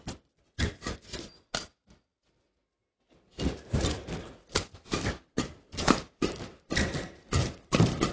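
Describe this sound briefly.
Badminton rackets striking a shuttlecock in a fast doubles rally.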